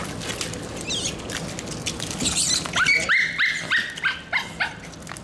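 A rat squealing as a terrier catches it: a run of about eight short, high squeals that fall in pitch, a little past halfway. Before the squeals there is scuffling and scrabbling on pavement.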